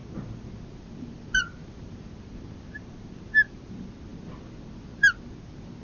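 Marker tip squeaking on a glass lightboard while letters are written: three short, high squeaks about two seconds apart, with a fainter one between, over near silence.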